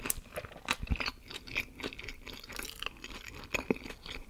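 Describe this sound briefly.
Close-miked chewing and crunching of a fast-food burger and french fries, with bites and wet mouth sounds throughout.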